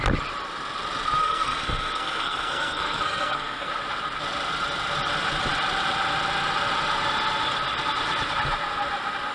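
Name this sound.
go-kart engine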